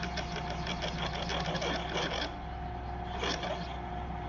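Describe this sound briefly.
Drill press running with a 13/16-inch drill bit cutting through a metal T-nut, a rapid chattering rasp over the motor's steady hum.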